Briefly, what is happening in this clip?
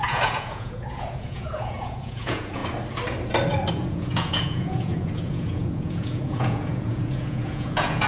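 Kitchen work: dishes, pots and utensils clinking and knocking at irregular moments, with some water sounds, over a low steady hum.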